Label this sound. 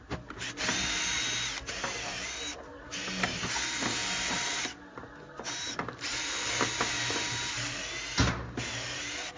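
power drill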